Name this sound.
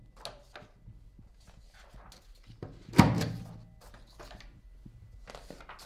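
thud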